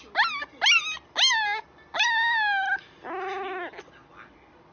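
Young husky-type puppy howling: four short yelping calls that shoot up in pitch and drop, then a longer falling howl and a lower, wavering one that ends about four seconds in.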